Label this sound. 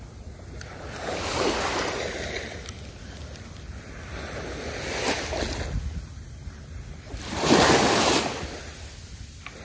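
waves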